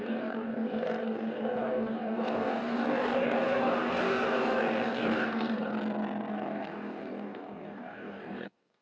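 Engines of the vintage racing boat Miss America IX running steadily under way, a strong low hum with a rougher upper layer. The sound fades over the last few seconds and then cuts off abruptly near the end.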